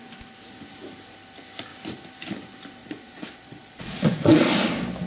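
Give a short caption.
Plastic DVD cases being handled.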